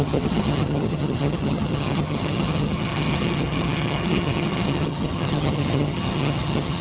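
Yamaha XTZ 150 Crosser motorcycle riding at road speed, its single-cylinder engine running under steady rushing wind on the camera's microphone in a strong gale.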